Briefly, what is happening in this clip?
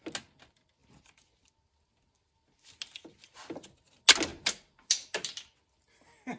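Hand work in a car's engine bay: scattered clicks, knocks and thunks of plastic and metal parts being handled.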